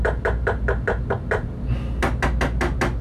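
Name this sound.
turntable cover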